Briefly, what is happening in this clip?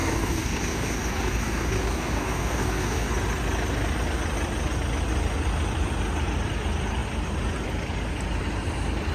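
A vehicle engine idling.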